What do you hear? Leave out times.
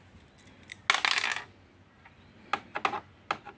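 Scattered small clicks and taps of a screwdriver turning out screws and knocking against the plastic chassis of a Brother MFC-J4620DW inkjet printer.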